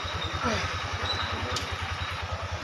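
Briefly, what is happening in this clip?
A vehicle engine idling close by.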